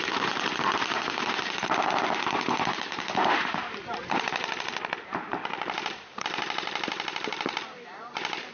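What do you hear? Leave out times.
Paintball markers firing long, rapid strings of shots in several bursts, with short gaps between strings.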